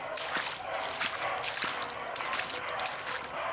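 Beagles baying while running a rabbit through the swamp.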